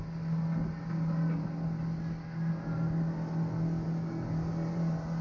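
A motorboat's engine running steadily at cruising speed, a constant low drone, with water and wind rushing past the moving hull.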